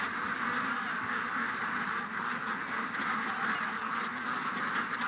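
A large flock of domestic ducks, white Pekins and darker Rouen-type ducks, quacking all together in a dense, unbroken chorus. The flock is stirred up at being let out of its pen late in the day.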